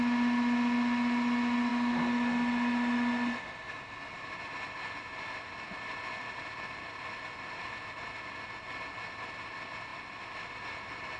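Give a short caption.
Dremel 3D40 3D printer's fans and motors running with the extruder heated: a steady hum with higher whines over a soft rush of air.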